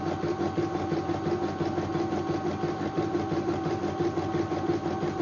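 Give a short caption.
CNY E900 computerized embroidery machine stitching a design, the needle running in a fast, even rhythm.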